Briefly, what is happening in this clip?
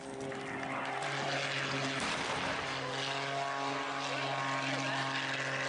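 Piston-engine propeller aircraft running steadily through a low pass.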